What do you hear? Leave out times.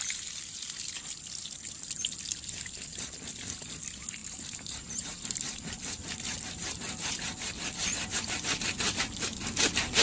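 A hand-held saw blade cutting back and forth through a black polyethylene water pipe in quick, regular strokes.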